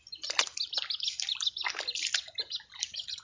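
A duckling peeping over and over in short, high chirps, with wet steps squelching through paddy-field mud.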